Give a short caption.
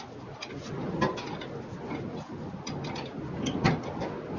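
Irregular metal clicks and clinks from hand work on the engine and transmission being lined up on their mounts.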